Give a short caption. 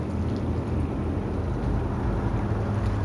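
Gentle water lapping and trickling at the surface, over a steady low hum with a few faint high clicks.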